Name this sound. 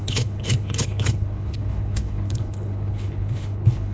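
blade on glass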